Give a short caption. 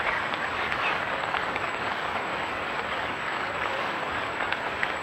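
Steady patter of rain falling on leaves and the forest floor, with individual drops landing close by as sharp ticks.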